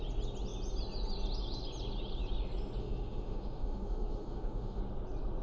at the river Löcknitz, Grünheide - morning ambience with aircraft and distant train
early morning at the Löcknitz, a small river in east germany. attracted by the calls of bird i could not identify. it's a pity that there's a constant rumble of aircrafts, and distant freight train traffic. no such thing like silence...
(SD702, MKH8020 AB)